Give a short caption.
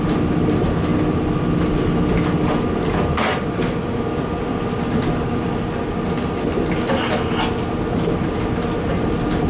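KiHa 40 series diesel railcar running along the track, heard from inside the driver's cab: a steady engine drone with several even tones, and a few sharp clicks from the wheels on the rails.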